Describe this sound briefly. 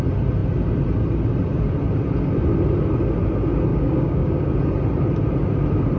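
Airbus A320 cabin noise from a window seat over the wing during the descent: a steady low rumble of the engines and rushing air, with a faint steady high whine over it.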